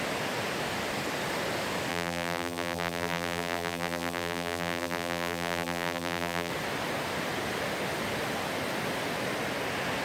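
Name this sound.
river rapids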